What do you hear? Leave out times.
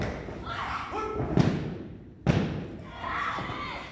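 Thuds and slaps of wrestlers' bodies on a wrestling ring's canvas, mixed with shouting voices.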